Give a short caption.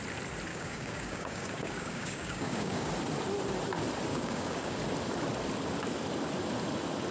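Shallow stream running steadily over stones, with scattered small clicks.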